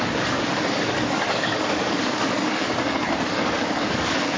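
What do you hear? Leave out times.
Double-stack intermodal freight train cars rolling past: a steady noise of steel wheels on the rails, with no breaks or changes.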